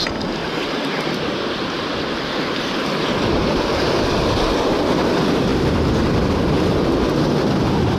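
Sea waves breaking and washing over rocks, with wind buffeting the microphone; the sound swells louder about three and a half seconds in. A few faint clicks at the very start.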